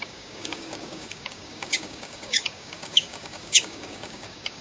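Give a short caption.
Newly hatched bird chick cheeping.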